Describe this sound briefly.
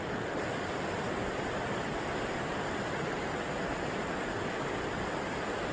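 Shallow river rapids rushing over boulders: a steady, even sound of flowing water.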